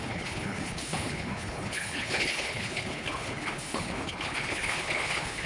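Yawei YW-L4S four-cavity PET blow moulding machine running: a steady mechanical din with short hisses of air and sharp clicks of its moving parts and plastic preforms.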